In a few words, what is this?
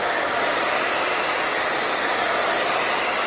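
hair dryer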